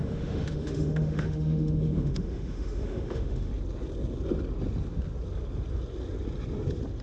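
Steady low rumble of a fishing boat at sea, with wind on the microphone and water washing along the hull. A low hum stops about two and a half seconds in, and a few light clicks come early.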